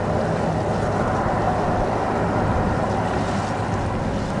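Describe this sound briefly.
Airbus A310-304's twin General Electric CF6-80C2 turbofans running at taxi power as the jet rolls onto the runway and lines up.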